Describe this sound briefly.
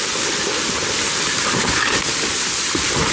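Footsteps and legs pushing through dry leaf litter and dead brush.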